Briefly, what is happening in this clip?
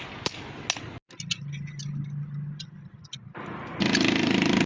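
Steel hand tools knocking and clinking on a Hino truck differential's ring gear and carrier during reassembly.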